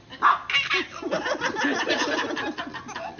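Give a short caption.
A baby laughing hard.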